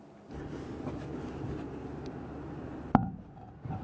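Hydraulic gas tank jack being lowered: a steady rushing noise starts about half a second in and stops with a sharp click a little after three seconds.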